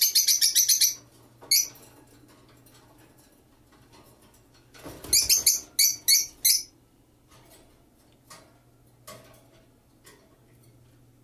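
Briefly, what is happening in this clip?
Peach-faced lovebird chirping in repeated high-pitched bursts with quiet gaps between.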